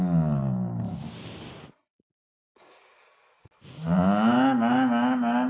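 A voice making racing-car engine noises by mouth: a drawn-out vocal drone that slides in pitch for about two seconds and breaks off. It returns about three and a half seconds in, held and wavering, and runs on into the next moment.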